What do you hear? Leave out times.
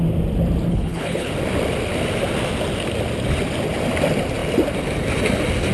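Steady low rumble of wind on the microphone mixed with sea water washing against jetty rocks.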